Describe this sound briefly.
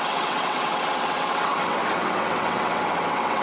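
Frick 00 circular sawmill running off its stationary power unit.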